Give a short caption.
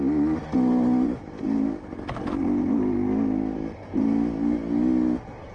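A 2022 GasGas EC250 two-stroke dirt bike engine is revving up and down constantly as the bike is ridden.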